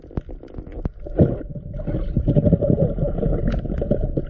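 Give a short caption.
Underwater sound as heard by an action camera during a spearfishing dive: muffled water noise with many sharp clicks and knocks over a steady hum.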